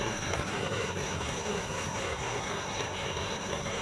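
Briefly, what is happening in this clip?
Spirit box sweeping through radio frequencies: a steady static hiss broken by quick, regular clicks as it steps from station to station, with no voice coming through.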